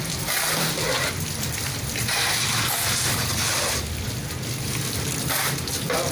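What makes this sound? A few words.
hose water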